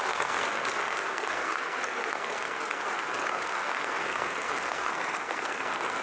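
Audience applauding: dense clapping that starts suddenly and holds steady throughout.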